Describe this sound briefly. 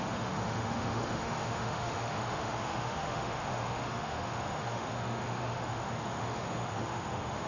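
Crickets singing in one steady, continuous high-pitched trill over a faint background hiss.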